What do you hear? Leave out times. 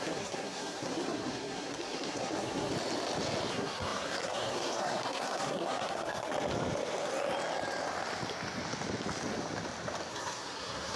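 Skateboard wheels rolling on asphalt: a steady rumble with scattered clicks and knocks.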